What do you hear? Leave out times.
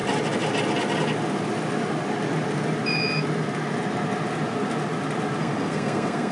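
Laser engraver raster-engraving a photo into cherry wood: the head carriage sweeps rapidly back and forth with a fast, even mechanical rattle over the steady hum of the machine's fan.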